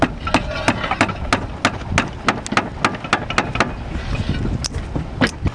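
Hammer blows while fastening a ridge cap tile on a tile roof: a quick run of sharp strikes, about three to four a second, then a pause and two more blows near the end.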